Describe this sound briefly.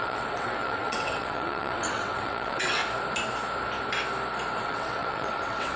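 Metal fork and spoon clinking against a ceramic plate while picking at food: a few short, sharp clinks.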